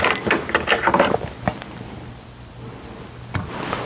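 Light clicks and taps from fly-tying tools and hardware being handled at the vise: a quick run of them in the first second, then one more click near the end.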